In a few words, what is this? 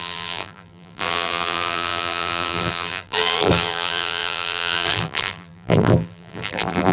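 drill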